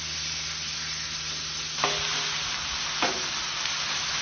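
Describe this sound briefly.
Ground beef sizzling on a Blackstone flat-top griddle while metal spatulas chop and turn it, with scattered sharp clicks of the blades striking the griddle plate.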